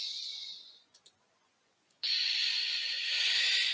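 Breath noise on a close microphone: a short breath fading out over the first second, two faint clicks just after a second in, then a longer, steady breath from just past two seconds that cuts off suddenly.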